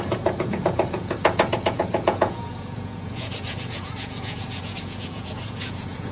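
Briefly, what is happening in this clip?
Hand-tool work on a truck body.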